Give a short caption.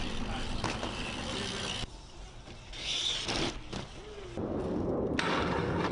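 BMX bikes rolling on pavement, with a few sharp knocks from the bikes.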